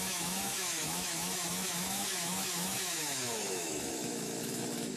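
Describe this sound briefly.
TexAC TA-03053 two-stroke chainsaw engine running fast on its latched start throttle just after starting, the throttle latch now holding; its pitch wavers.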